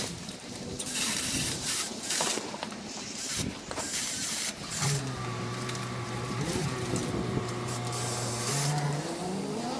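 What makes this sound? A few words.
motor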